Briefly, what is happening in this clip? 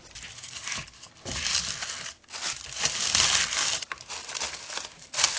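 Dry papery onion skins crackling and tearing as they are peeled off by hand.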